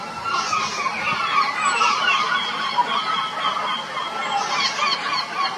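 A flock of waterfowl calling, many short calls overlapping continuously, then cutting off suddenly at the end.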